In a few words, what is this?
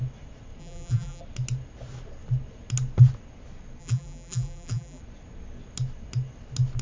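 computer mouse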